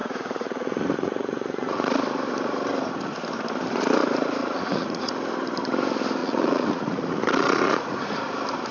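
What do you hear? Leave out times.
Suzuki DR-Z400E dirt bike's single-cylinder four-stroke engine running steadily over rough trail. Several sharp knocks and clattering hits from the bike on the rough ground are spread through it.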